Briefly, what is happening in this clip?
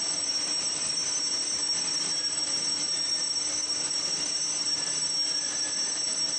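Heavy belt-driven lathe running and cutting steel as it turns a large cylinder. A steady high-pitched metallic whine sits over dense, even machining noise.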